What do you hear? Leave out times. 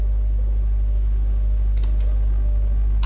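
Steady low electrical hum from the recording setup.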